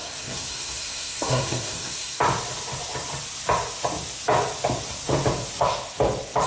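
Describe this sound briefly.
Kitchen knife chopping a courgette on a wooden chopping board.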